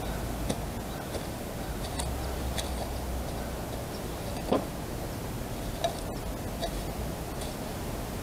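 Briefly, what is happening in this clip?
Small hand hoe chopping into sandy soil: faint, scattered chops and scrapes.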